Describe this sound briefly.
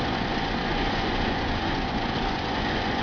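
Motorcycle engine running steadily at an even speed while riding.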